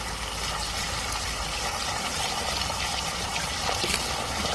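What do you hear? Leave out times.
Spring water running steadily from an open pipe fitting, a thin stream splashing onto rocks.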